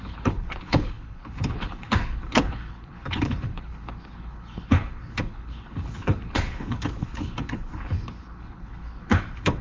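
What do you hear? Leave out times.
Column-mounted gear shift lever of a Mercury Grand Marquis being wobbled by hand, giving irregular plastic-and-metal clicks and clunks: the lever has excessive play in its mount.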